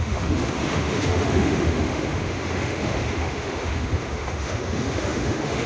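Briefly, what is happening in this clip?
Small sea waves breaking and washing up over a black sand beach.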